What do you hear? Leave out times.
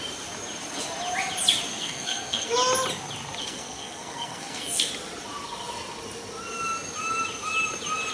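Birds calling.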